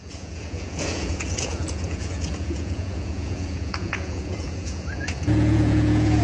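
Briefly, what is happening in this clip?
A machine's engine running with a steady low hum.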